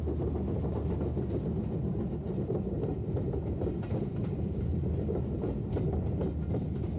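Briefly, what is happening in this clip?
LMS Jubilee class three-cylinder 4-6-0 steam locomotive Bahamas running past with a train of coaches.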